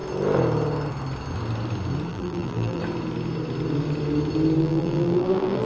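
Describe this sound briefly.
Car traffic on a city avenue: several cars pass one after another, their engines rising and falling in pitch as they accelerate and ease off.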